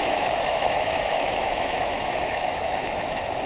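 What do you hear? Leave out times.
White wine sizzling as it is poured into a hot Lodge cast-iron camp Dutch oven onto sautéing onions, garlic and portobello mushrooms.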